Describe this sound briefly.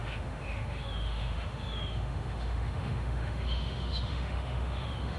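Wild birds calling in the background.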